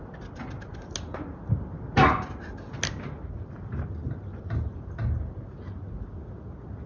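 Scattered light clicks and snips from small hand cutting tools, a knife working pumpkin and then a child's garden shears, with one short louder crunch about two and a half seconds in.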